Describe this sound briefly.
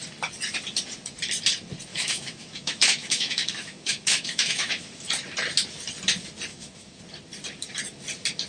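Sheet of origami paper being folded and creased by hand: faint, irregular crinkles and crisp little crackles of paper, scattered throughout.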